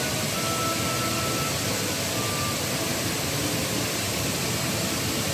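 Steady roar of the Thi Lo Su waterfall: an even rush of falling water.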